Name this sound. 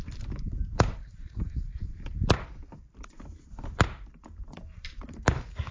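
tool strikes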